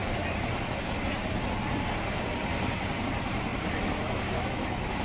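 Electric band saw (bone saw) running steadily, its blade cutting through a piece of tuna.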